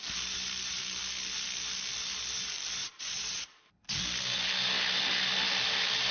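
Power tool driving a 14 mm socket, spinning bolts out of the alternator bracket: a steady motor run of about three seconds, a brief stop with a short blip, then a second steady run through the rest.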